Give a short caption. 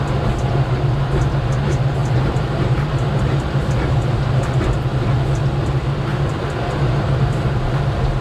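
Twin outboard motors running steadily as the boat moves ahead, a low drone, with wind and water rushing past.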